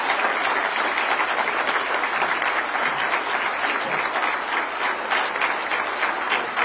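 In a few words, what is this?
applause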